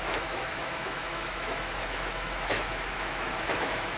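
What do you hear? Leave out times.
Steel baking trays and doors of a commercial deck oven knocking and scraping as a tray of pastries is slid out of a deck, a few sharp knocks over a steady hum.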